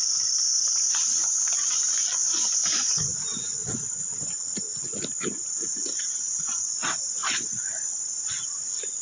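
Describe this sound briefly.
Steady high-pitched chirring of insects in the grass, with scattered light clicks.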